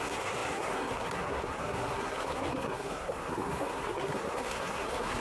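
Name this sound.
sea waves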